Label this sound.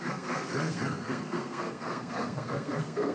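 jet ski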